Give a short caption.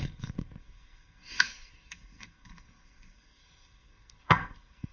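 Handling noises: scattered light clicks and rustles.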